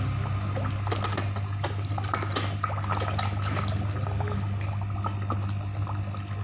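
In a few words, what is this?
fish splashing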